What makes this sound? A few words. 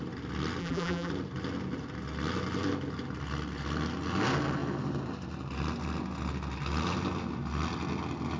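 car engine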